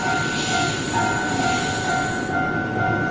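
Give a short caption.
Keihan 7200 series electric train standing at a station platform, giving off a steady two-note whine.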